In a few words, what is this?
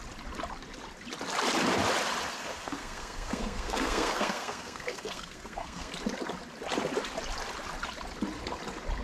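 sea waves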